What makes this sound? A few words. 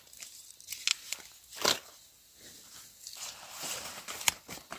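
rustling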